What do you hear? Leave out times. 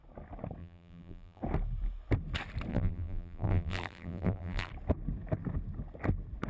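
River whitewater rushing and splashing against a stand-up paddleboard, heard up close from the board at water level: a steady low rumble with frequent irregular splashes.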